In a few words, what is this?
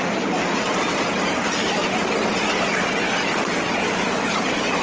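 crowd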